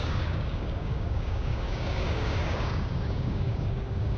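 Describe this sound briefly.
Wind buffeting the microphone as the bicycle coasts fast downhill: a loud, steady low rumble.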